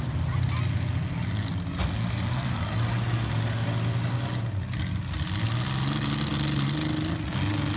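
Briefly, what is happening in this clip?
Engines of several demolition-derby compact cars running and revving unevenly, their pitch rising and falling as the cars maneuver.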